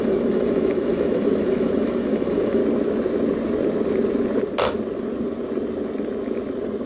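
Electric 2-litre kitchen kettle boiling, a steady low bubbling rumble. A single sharp click comes about four and a half seconds in, after which the boiling slowly eases.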